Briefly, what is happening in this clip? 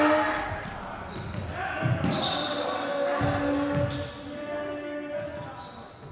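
Game sound from a basketball gym: a basketball bouncing on the hardwood floor as it is dribbled.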